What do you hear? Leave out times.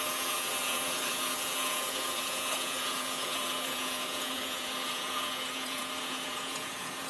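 Toy Christmas train's small electric motor whirring steadily as the train runs along its plastic track, with wheels rattling over the rails.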